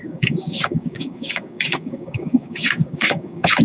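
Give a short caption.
2020 Topps Gypsy Queen baseball cards being flipped one by one off a stack in the hand.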